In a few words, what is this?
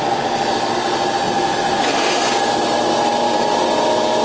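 coffee roaster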